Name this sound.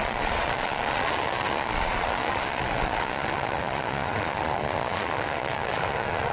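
jet engine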